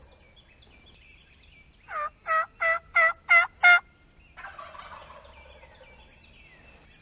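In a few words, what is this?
turkey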